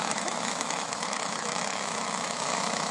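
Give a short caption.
A pack of flathead-class racing go-karts running together at racing speed on a dirt oval, their small engines making a steady, loud, dense buzz.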